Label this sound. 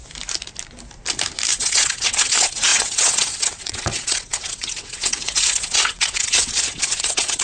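foil wrapper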